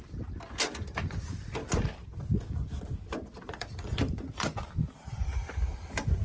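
Several sharp clicks and knocks, about five over a few seconds, over a low rumble that grows louder near the end.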